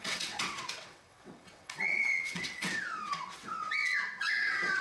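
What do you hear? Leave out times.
A litter of puppies about 18 days old whining and yelping.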